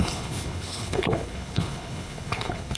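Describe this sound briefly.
A person taking a sip of ale and swallowing: a string of faint, irregular gulps and wet mouth clicks.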